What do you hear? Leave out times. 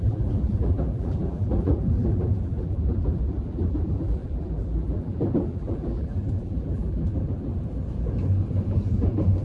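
Tokaido Shinkansen bullet train heard from inside the passenger cabin: a steady low rumble of wheels on the rails as it runs into the station.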